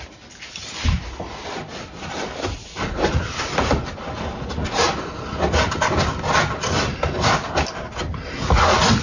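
Interlocking foam floor-mat pieces being pressed and slid together by hand against a plastic boat hull: irregular rubbing and scuffing with scattered light knocks as the jigsaw edges are worked into each other.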